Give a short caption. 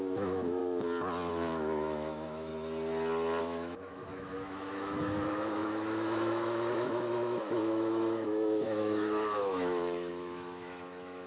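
Wolf Thunder sport prototype's racing engine at high revs, its pitch climbing as it accelerates hard uphill and dropping at a gearshift.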